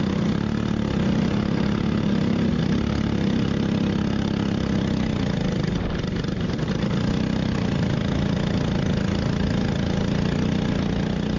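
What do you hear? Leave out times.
Racing kart engine running close to the microphone, its pitch holding fairly steady with slight rises and dips, over a constant hiss.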